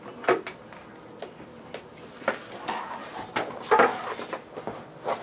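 Vinyl upholstery panels being handled and shifted across a sewing table: scattered light knocks and clicks at irregular times with soft rustling.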